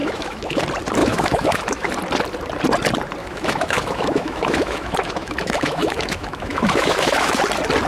waves of Nida, water on breaker #2
waves of Nida water sounds